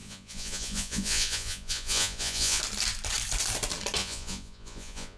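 Plastic trading-card pack wrapper crinkling as a pack is torn open and handled, in a string of irregular crackles.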